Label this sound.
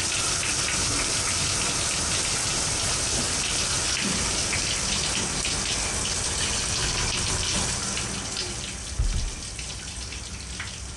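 water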